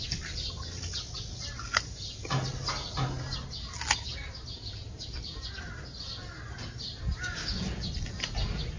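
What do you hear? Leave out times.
Birds calling outside.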